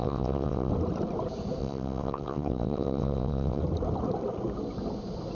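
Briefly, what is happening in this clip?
Scuba divers' exhaled bubbles rushing and gurgling underwater, heard through the camera housing.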